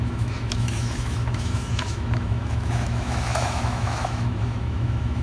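Textbook page being turned by hand and pressed flat: a few light ticks and a soft paper rustle through the middle, over a steady low hum.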